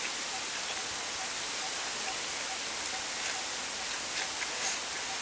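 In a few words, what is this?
chewing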